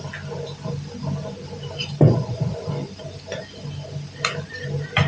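Scattered light clicks and taps of small plastic ironing beads being handled on a tabletop, with one louder knock about two seconds in, over a low steady hum.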